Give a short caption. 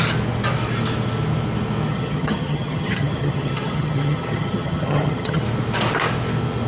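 Steady low kitchen hum with a few sharp clinks of plates and utensils.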